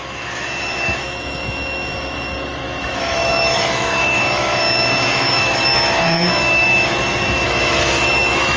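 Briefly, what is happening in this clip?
Table saw running with a steady whine and cutting wood.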